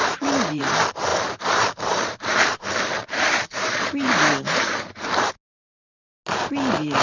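Wood being sawn in quick, even back-and-forth strokes, about three a second. The sawing stops for under a second about three quarters of the way through, then starts again.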